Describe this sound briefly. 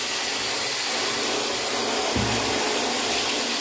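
Shower water spraying onto a husky's coat and the tiled shower floor.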